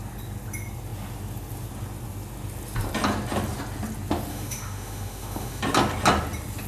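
Wooden spatula stirring and scraping thick masala paste in a frying pan, in two short bouts about two and a half and five and a half seconds in, over a steady low hum.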